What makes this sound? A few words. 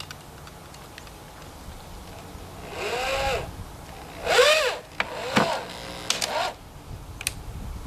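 electric drill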